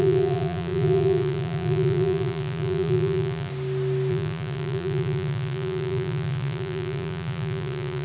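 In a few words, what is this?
bowl bell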